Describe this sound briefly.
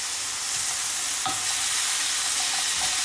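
Onion and frozen bell pepper pieces sizzling in oil in a stainless steel frying pan.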